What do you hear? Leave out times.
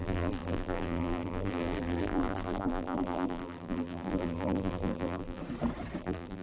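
Mountain bike riding down a dirt singletrack: tyres rolling over dirt and rocks, with the bike rattling and clattering over bumps and wind noise on the camera microphone.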